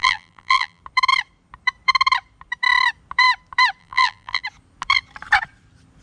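Wooden turkey box call played by hand: its paddle lid is scraped across the box to make a run of a dozen or so short turkey yelps. Each note drops in pitch.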